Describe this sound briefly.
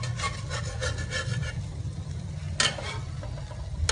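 Tomatoes and egg frying in a pan: a steady sizzle full of rapid crackling pops, dropping back briefly a few times.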